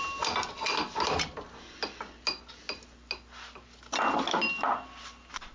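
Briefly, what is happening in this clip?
Pliers clicking, scraping and clinking against brass vise jaws while breaking open the molded casing of a power-cord choke built on a powdered-iron core. The sharp clicks come in several short flurries, over a faint steady hum.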